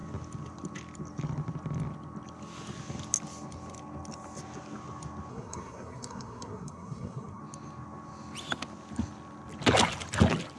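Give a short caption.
Fishing kayak on the water.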